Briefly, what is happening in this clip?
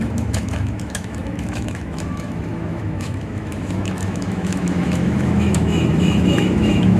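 Close-up eating sounds: scattered crunches, clicks and crackles of chocolate snacks being chewed and a plastic snack wrapper being handled, over a low steady hum.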